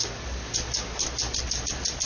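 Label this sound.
clicking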